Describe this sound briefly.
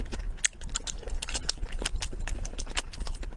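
Close-miked eating: chewing and biting, with many sharp crunches and clicks in quick, uneven succession.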